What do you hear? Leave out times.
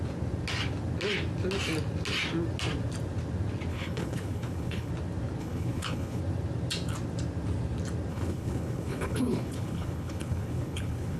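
A person chewing a mouthful of food up close.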